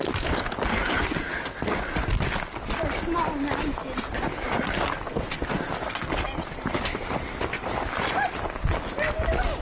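Footsteps on a dry dirt-and-gravel hiking trail, irregular, with occasional sharper taps; the sharpest comes about halfway through.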